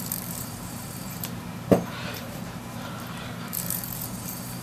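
Fidget spinner whirring on its bearing with a faint high hiss, and one sharp click about two seconds in.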